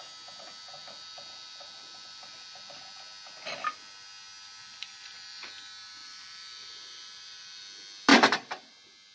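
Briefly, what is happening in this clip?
Vertical milling machine running with a steady electric whine.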